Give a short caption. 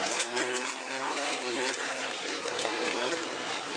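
Several race car engines at high revs passing through a corner, their overlapping notes slowly rising and falling.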